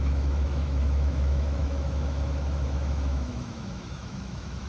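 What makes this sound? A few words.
garbage truck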